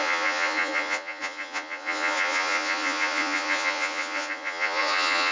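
Wood lathe running with a steady hum while the spinning wooden workpiece is worked by hand, giving a regular rubbing pulse several times a second. A few sharp clicks come about a second and a half to one and a half seconds in.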